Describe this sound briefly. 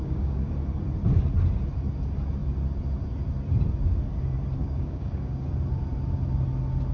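Coach engine and road rumble heard from inside the cabin as the bus drives along.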